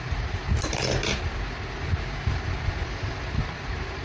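Scissors snipping through acrylic crochet yarn about a second in, after a finishing chain stitch, over low rustling of hands handling the crochet piece.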